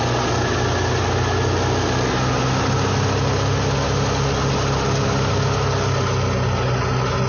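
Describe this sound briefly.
An old Fiat 480 tractor's diesel engine running steadily under load, driving a belt-driven wheat thresher whose drum whirs as wheat is fed in and threshed grain pours out. A continuous low, even drone with no breaks.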